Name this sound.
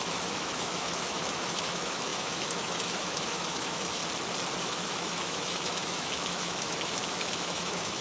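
rain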